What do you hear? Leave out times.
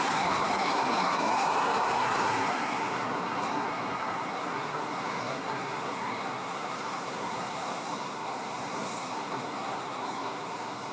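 Road traffic passing on a city street.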